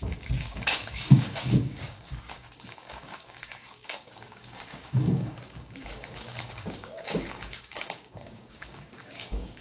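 Foil booster-pack wrapper crinkling and rustling as it is handled and torn open, in scattered sharp crackles, with a few short low sounds about 1 and 5 seconds in.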